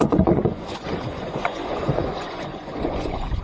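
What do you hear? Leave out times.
Sea kayak landing in shallow surf on a shingle beach.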